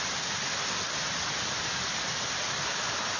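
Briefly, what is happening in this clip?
Waterfall cascading over rock ledges into a shallow pool: a steady, unbroken rush of falling water with a bright hiss.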